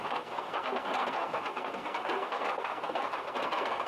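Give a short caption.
Heavy rain falling steadily on the metal roof of a VW Beetle, heard from inside the cabin as a dense, even patter of drops.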